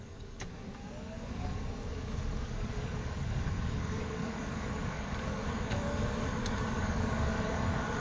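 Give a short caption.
A 2018 Mitsubishi Outlander being driven, heard from under the car by the rear wheel as a steady rumble of road and tyre noise.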